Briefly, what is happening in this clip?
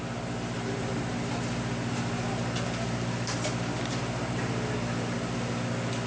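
Steady low hum of a party fishing boat's onboard machinery, with a few light knocks and clatters on deck.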